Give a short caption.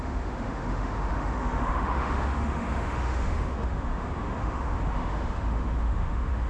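Car driving on a road.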